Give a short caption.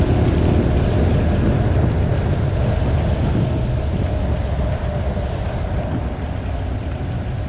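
BMW R1100RT's boxer twin engine running under way.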